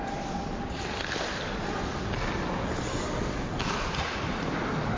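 Ice hockey skates scraping and carving across the ice during play, a steady loud rush of blade noise, with a few sharp knocks.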